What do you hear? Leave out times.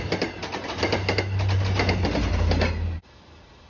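Bilevel commuter rail coaches passing close by, their wheels clacking rapidly over the rail joints above a steady low rumble.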